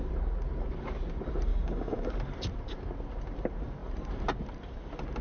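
Jeep engine running low and steady at crawling pace, with scattered sharp clicks and knocks over it.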